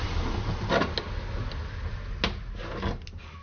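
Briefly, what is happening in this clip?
Hand tools working the bolts of a Tofaş four-speed gearbox on a steel bench.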